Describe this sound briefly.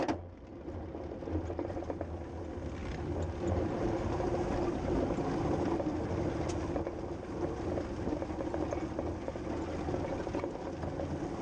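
Twin-rotor hay rake at work, its spinning rotors and tine arms clattering steadily as they sweep cut grass into a swath.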